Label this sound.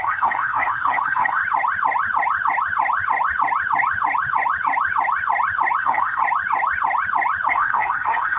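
police siren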